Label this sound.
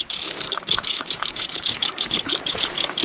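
fly reel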